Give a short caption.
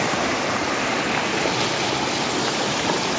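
Muddy flash-flood torrent rushing in a steady, continuous roar of churning water.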